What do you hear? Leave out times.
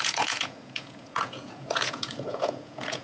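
Plastic toy-capsule packaging being handled.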